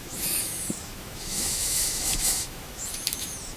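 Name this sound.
power bank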